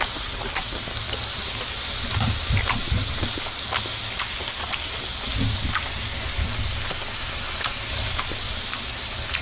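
Close-miked chewing of spicy pork bulgogi, with a dozen sharp mouth clicks and smacks and a couple of soft low thumps, over a faint steady sizzle from the hot pan.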